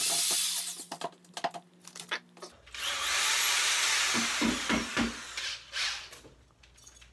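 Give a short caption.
Electric drill fitted with an all-metal paddle mixer running steadily, churning wet paper-clay dough in a bucket.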